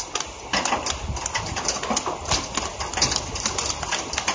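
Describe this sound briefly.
Heavy rain drops clattering on a window ledge and directly on the body of the phone that is recording: a dense, unbroken patter of hits close to the microphone.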